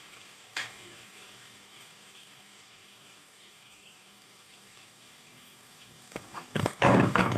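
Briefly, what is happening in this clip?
Marinated chicken sizzling as it is spooned into hot oil in a large aluminium pot: a steady frying hiss that slowly dies down, with a few sharp spoon knocks on the pot.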